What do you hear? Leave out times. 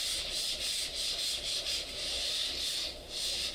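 Whiteboard eraser wiping a whiteboard.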